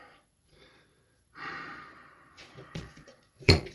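A man breathing out heavily, with a long, noisy exhale about one and a half seconds in, after drinking six bottles of milk. A single sharp click or knock near the end is the loudest sound.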